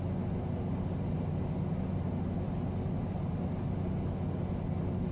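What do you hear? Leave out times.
Air conditioner running steadily: an even rush of air over a constant low hum, with no change in speed or pitch.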